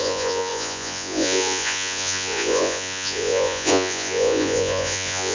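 Ghee sizzling in a steel pan as sliced banana pieces are dropped in by hand, with a short knock about three and a half seconds in.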